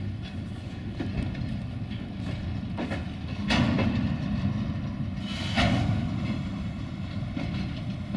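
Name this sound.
freight wagon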